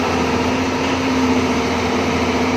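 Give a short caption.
Doosan DX140AF excavator's diesel engine running steadily with its hydraulics.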